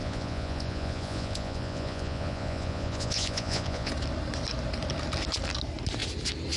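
Scattered clicks and knocks from the recording phone being handled, over a steady low outdoor rumble with a faint hum. The handling starts about halfway through and gets louder near the end.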